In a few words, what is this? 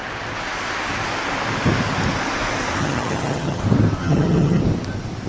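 wind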